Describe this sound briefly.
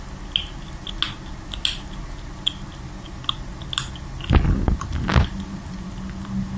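Kitten scratching and biting at a cardboard roll on a rug.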